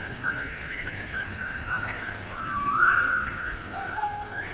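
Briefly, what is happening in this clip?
A steady high-pitched insect drone.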